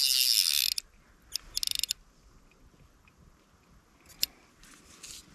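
Fly reel drag buzzing in a fast ratchet as a hooked Sonora sucker runs and pulls line off the reel for about a second, then again in a shorter burst about one and a half seconds in.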